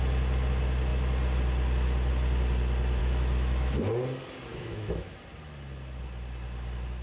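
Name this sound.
car exhaust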